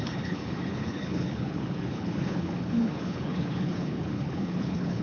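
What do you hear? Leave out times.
A train running steadily, heard from inside the carriage: an even rumbling noise with a constant low hum underneath and an occasional faint click.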